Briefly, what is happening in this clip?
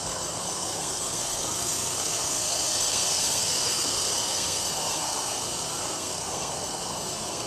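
Evening chorus of crickets and other insects.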